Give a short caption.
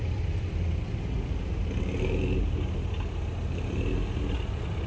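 Mini Cooper S engine and exhaust running with a steady low rumble as the car rolls slowly by at low speed.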